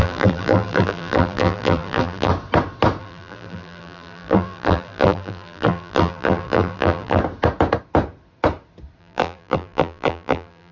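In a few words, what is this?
hammer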